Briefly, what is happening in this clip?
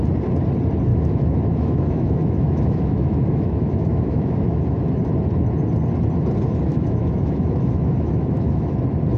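A motor vehicle driving on a highway: steady engine and road noise.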